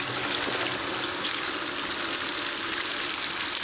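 Water from a motor-pumped hose splashing into an aluminium bowl of chicken pieces as they are rinsed, a steady rushing spatter, then the rinse water poured out of the bowl onto the ground.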